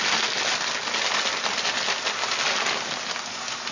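Heavily salted water at a rolling boil in a large stainless steel pot on a gas burner, bubbling with a dense crackle, easing slightly toward the end.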